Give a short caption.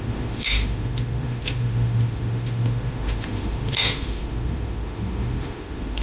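Metal spoon clinking and scraping against a ceramic plate as thick gravy is spooned onto it.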